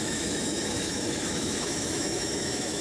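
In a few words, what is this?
oven door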